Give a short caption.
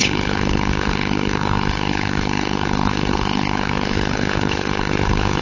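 Steady electrical hum with many evenly spaced overtones, picked up by the onboard camera of an FPV model plane sitting still on the runway.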